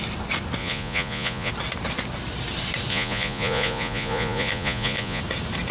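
Hand caulking gun clicking as its trigger is squeezed over and over, pushing asphalt crack filler out of the tube: sharp, irregular clicks, a few each second.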